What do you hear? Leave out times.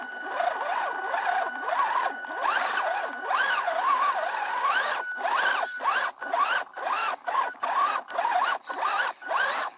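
WLtoys 10428 RC truck's electric motor and gears whining, the pitch rising and falling with the throttle.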